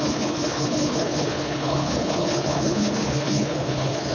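Fingertips rubbing and scratching through thick long hair at the scalp: faint, quick scratchy strokes several times a second, thinning out after about a second and a half, over a steady low hum.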